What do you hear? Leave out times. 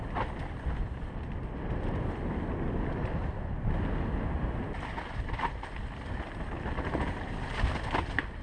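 Wind rushing over an action camera's microphone and mountain bike tyres rolling over a dirt forest trail, a loud, steady rumble with a few sharp knocks from the bike over bumps.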